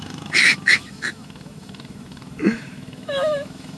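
A small puppy yapping in play while tugging: three short, sharp yaps close together about half a second in, then more brief vocalizing near the end.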